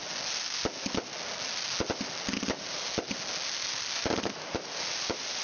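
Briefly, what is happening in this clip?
Aerial fireworks bursting: many sharp pops and bangs over a steady hiss of burning sparks.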